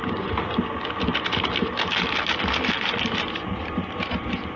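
Brown paper bag crinkling and crackling as hands squeeze and shake it out over a mixing bowl, a busy run of small crackles, thickest in the middle.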